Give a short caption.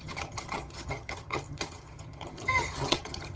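A cardboard shipping box being handled and worked open: irregular clicks, taps and crinkling of cardboard and packing tape.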